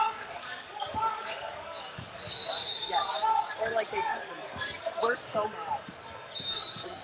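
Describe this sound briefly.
Basketballs bouncing on a hardwood court and sneakers squeaking in short high squeals, several times, among shouts and chatter from players and spectators, all echoing in a large gym.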